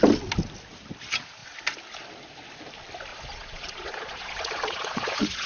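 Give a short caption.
Repeated small splashes and plops on the water, with scattered clicks and knocks, from a topwater lure being cast and worked across the surface from a small boat.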